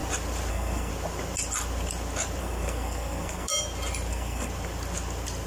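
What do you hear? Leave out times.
Crunching bites and chewing of a raw cucumber, with scattered clicks of a fork against a ceramic bowl of soupy macaroni.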